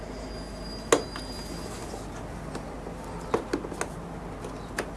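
Small sharp clicks and taps of plastic pop rivets and trim being worked loose by hand: one louder click about a second in, a cluster of lighter ticks around three and a half to four seconds, and two more near the end.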